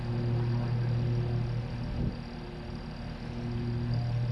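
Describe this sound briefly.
A TYM T264 compact tractor's diesel engine running steadily, its level swelling and easing several times.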